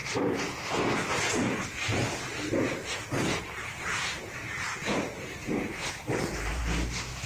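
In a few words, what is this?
footsteps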